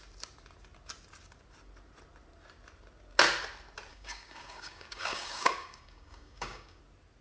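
Hands opening a small cardboard box: a few light handling clicks, then a loud sharp rip about three seconds in as the taped end flap is torn open. Crackling and scraping of cardboard follow as the glass jar is slid out.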